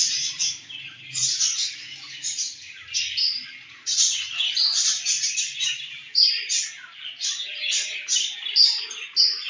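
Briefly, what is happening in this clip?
A flock of budgerigars chirping and chattering continuously, many birds calling over one another in quick, high chirps.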